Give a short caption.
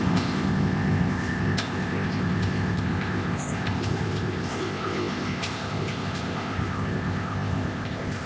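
Diesel engines of a road paver and the dump truck feeding it running steadily, a constant low hum with no change in speed.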